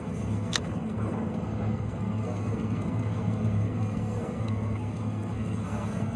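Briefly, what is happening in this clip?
Motorboat engine running with a steady low hum under wind and water noise.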